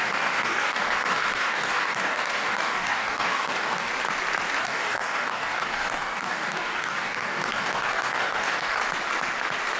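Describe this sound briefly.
Audience applauding steadily, a dense patter of many hands clapping with some louder single claps standing out.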